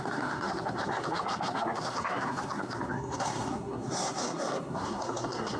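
Male flame bowerbird making its courtship display sounds: a fast run of dry clicks through the first half, then sparser clicks, strange and almost robotic.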